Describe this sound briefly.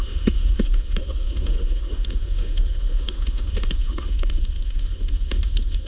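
Underwater sound picked up by a camera below the surface while snorkeling over a reef: a steady low rumble with many scattered small clicks and a few gurgles.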